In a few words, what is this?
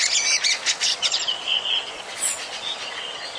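birds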